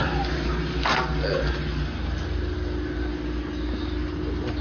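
Steady machine hum of an engine or motor running, with a sharp knock about a second in and a lighter click near the end.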